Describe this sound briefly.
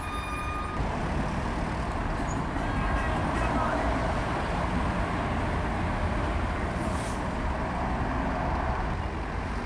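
Diesel buses running and pulling away in street traffic, a steady engine rumble over road noise.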